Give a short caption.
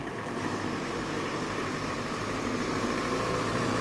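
Steady vehicle and road noise that slowly grows louder.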